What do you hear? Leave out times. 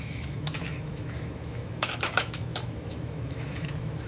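Plastic toys being handled and set into a plastic playset: scattered light clicks and knocks, a few sharper ones, over a steady low hum.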